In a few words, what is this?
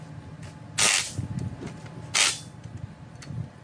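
drill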